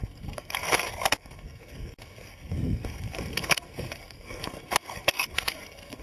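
Footsteps and dry twigs and brush crunching and rustling as a person pushes through woodland undergrowth. There are clusters of sharp crackling snaps about half a second in and again between three and five seconds in.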